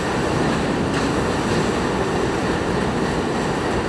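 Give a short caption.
Freight train's cars rolling past on the track: a steady rumble of steel wheels on rail.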